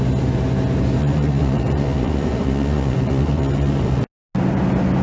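Cabin noise of a McDonnell Douglas DC-9 airliner in flight: the jet engines and airflow make a steady low drone with a constant hum. The sound cuts out for a moment about four seconds in, then comes back with a slightly higher hum.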